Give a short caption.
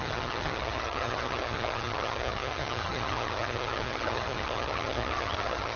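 Shallow rocky stream with small rapids, water rushing steadily over stones.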